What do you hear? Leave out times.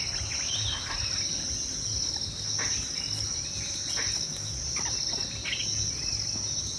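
Steady high-pitched insect chorus, pulsing evenly throughout, with scattered short bird chirps.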